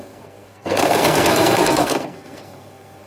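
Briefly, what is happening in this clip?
Domestic electric sewing machine stitching bias binding in short stop-start runs.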